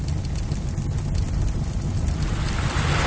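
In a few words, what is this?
fountain water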